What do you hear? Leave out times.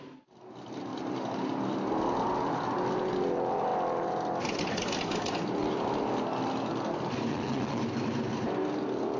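Dirt-track race car engines running in the staging area, idling with occasional revs.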